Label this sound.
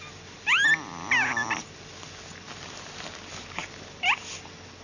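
dog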